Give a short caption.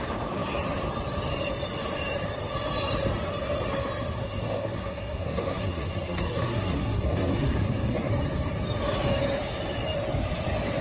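Norfolk Southern intermodal freight train's well cars rolling steadily past, with a continuous wheel squeal and the clack of wheels over the rail joints.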